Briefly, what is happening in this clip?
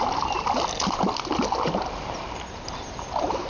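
Small river running.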